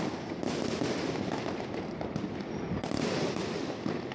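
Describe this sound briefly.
Fireworks and firecrackers going off all over a town, a dense, continuous barrage of bangs and crackles overlapping without a pause.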